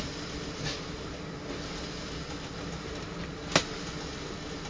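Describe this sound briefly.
Class 117 diesel multiple unit's underfloor diesel engines idling with a steady low rumble, heard from the driving cab while the train stands at a platform. Two sharp knocks cut through.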